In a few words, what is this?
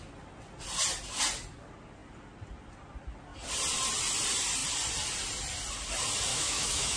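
dental drill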